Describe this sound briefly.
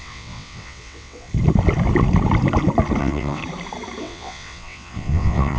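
Underwater sound picked up through the camera housing: sharp clicks and knocks as it goes under.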